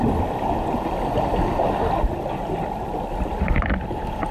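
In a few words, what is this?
underwater ambience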